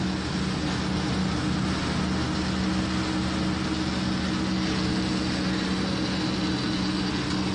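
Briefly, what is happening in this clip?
ABA blown-film extrusion machine running: a steady mechanical drone of its motors and air-ring blower with a constant low hum.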